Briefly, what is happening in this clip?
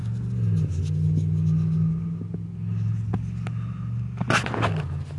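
A steady low engine hum from a running vehicle.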